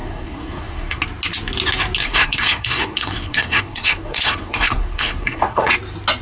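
Two plastic measuring scoops scraping and clicking against each other, a quick irregular run of sharp clicks and scrapes starting about a second in.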